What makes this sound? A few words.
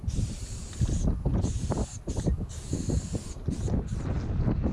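spray can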